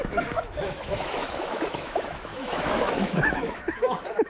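Mountain bike tyres splashing through a shallow, rocky creek, with knocks from the wheels over stones. The splashing is loudest about three seconds in.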